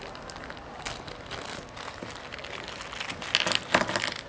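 A thin plastic packet crinkling and rustling as it is handled, in short scratchy crackles that bunch up louder about three and a half to four seconds in.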